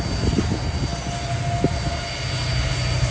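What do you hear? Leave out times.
Reading & Northern 2102, a 4-8-4 steam locomotive, moving slowly under power: a steady low rumble with exhaust chuffs at uneven intervals.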